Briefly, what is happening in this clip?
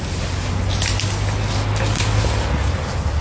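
Hennessy hammock's nylon fabric handled and bunched into its snakeskin sleeve, with a few sharp clicks, over a steady low rumble.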